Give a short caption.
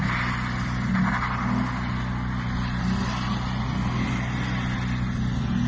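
A drift car sliding on tarmac: its engine revs up and down again and again.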